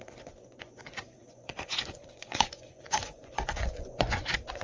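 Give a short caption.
Glossy slime being squeezed, pulled and pressed by hand, giving an irregular run of sticky crackles and pops.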